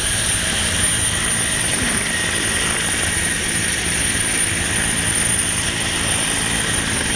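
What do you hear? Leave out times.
Rescue helicopter running steadily: a dense rotor rumble with steady high-pitched whines above it.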